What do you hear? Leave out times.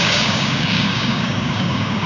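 Twin-engine Bombardier Dash 8 turboprop landing, its engines and propellers droning.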